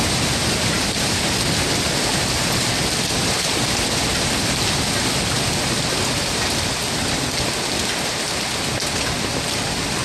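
Heavy monsoon rain pouring down steadily, with one sharp tick about eight and a half seconds in.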